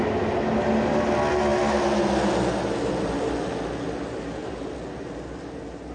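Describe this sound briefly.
A pack of NASCAR Cup stock cars at racing speed, V8 engines at high revs, swelling as they pass.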